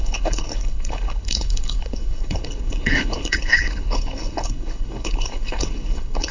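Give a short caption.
Close-miked chewing of a mouthful of Samyang Carbo spicy instant noodles, with many wet mouth clicks and lip smacks at an uneven pace.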